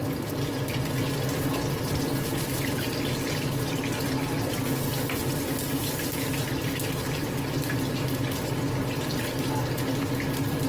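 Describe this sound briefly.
Cornstarch-coated chicken pieces shallow-frying in hot oil in a wok: a steady sizzle with scattered small pops. A few sharp clicks of metal tongs against the pan.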